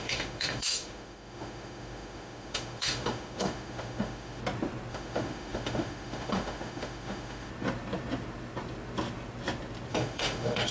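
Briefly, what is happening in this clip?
Small steel machine screws clicking and clinking as they are handled on a tabletop, and a hand screwdriver driving screws through a plastic printer motor mount into an aluminium T-slot extrusion. Scattered taps throughout.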